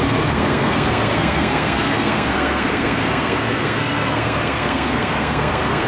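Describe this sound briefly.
EPE foam sheet extrusion line running.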